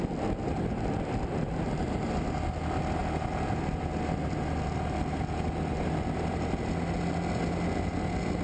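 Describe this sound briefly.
Motorcycle riding along a road, heard from a camera mounted on the bike: a steady engine drone mixed with wind rush.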